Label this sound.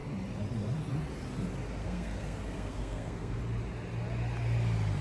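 vehicle engine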